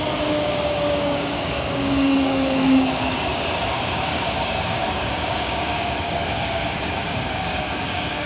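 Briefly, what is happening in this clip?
SMRT CT251 metro train running, heard from inside the carriage: a steady rumble with a faint motor whine whose pitch glides slowly downward.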